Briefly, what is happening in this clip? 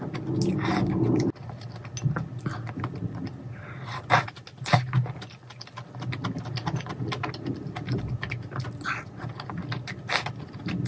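Eating sounds: chewing and slurping noodles, with sharp clicks of wooden chopsticks against the bowl.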